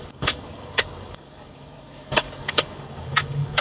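Sharp clicks of small wooden box halves being knocked together and handled, about eight of them at uneven spacing with short gaps of silence between.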